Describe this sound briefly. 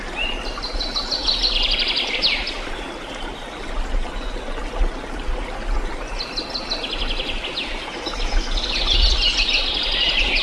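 Songbirds singing.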